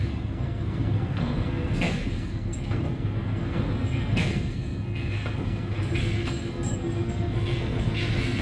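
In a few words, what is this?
machinery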